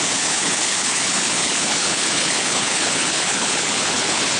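Snowmelt waterfall rushing down over rock, a steady, loud wash of water noise.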